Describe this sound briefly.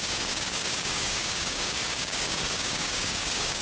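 Steady hiss of an old film soundtrack, with no other sound.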